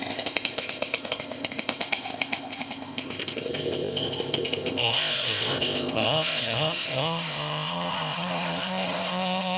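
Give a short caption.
Husqvarna 3120 XP two-stroke chainsaw cutting into the base of a trembesi (rain tree) trunk. The engine revs rise and fall repeatedly.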